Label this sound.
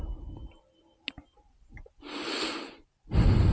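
breathing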